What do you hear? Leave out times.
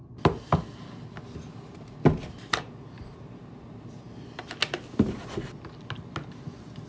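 Scattered knocks and clicks of tableware handled at a meal: a wooden spoon against a plastic bowl of oatmeal and a carton set on a wooden table.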